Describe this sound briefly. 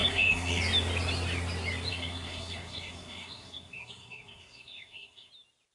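Birds chirping over a steady low hum.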